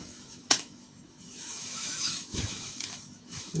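Printed bed-sheet fabric rustling and sliding as it is handled and laid out for measuring, with a knock just after the start and a sharp click a little before a second in.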